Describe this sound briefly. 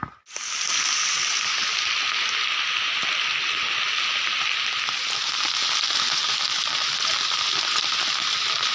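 Steady rain: an even hiss flecked with faint ticks of drops.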